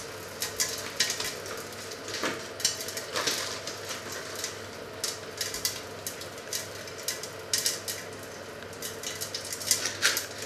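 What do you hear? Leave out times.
Clatter of kitchen pans and utensils being handled: scattered clicks and knocks.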